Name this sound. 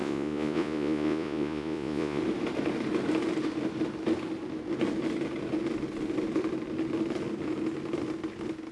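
cart wheels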